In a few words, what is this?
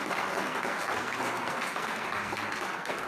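applause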